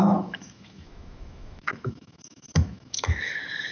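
A computer mouse clicking a few times at irregular intervals.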